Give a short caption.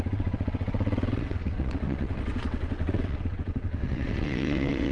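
Honda CRF300L Rally's single-cylinder four-stroke engine running under way, with a steady rumble.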